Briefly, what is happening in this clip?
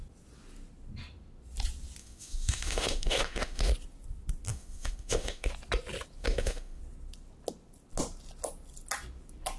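Scattered small clicks, taps and squelches as cosmetic ingredients are squeezed and dropped into a glass dish.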